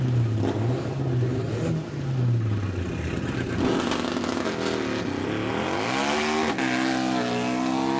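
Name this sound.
motorcycle engine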